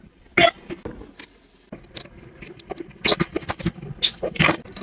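Small hard plastic pieces handled by hand: a few sharp clicks and taps with light ticking between them.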